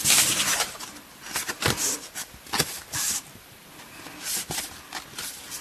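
Sheets of cardstock being handled and bent by hand: faint paper rustling near the start, then a few soft taps.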